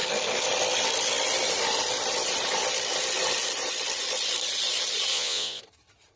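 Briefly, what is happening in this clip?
Handheld power tool running steadily through a socket extension, backing out a bolt, with a brief stop just after it starts.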